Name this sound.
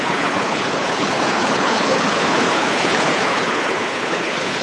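noise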